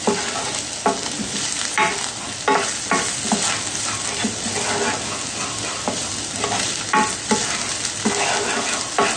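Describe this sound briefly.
Chopped shallot sizzling in hot oil in a non-stick frying pan, stirred with a wooden spoon that scrapes and taps against the pan.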